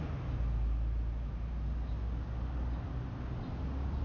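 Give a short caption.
Road traffic ambience: a steady low rumble of passing vehicles.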